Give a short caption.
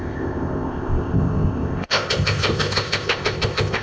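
Heavy construction machinery working: excavator diesel engines running with clatter.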